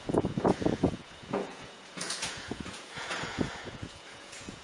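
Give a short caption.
Knocks, creaks and scraping of an old wooden door being pushed and squeezed through, with footsteps and scuffs.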